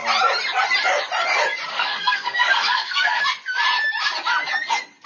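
Many Indonesian village dogs barking, yelping and whining over one another, with a few drawn-out high whines in the middle, excited and impatient as they wait to be fed.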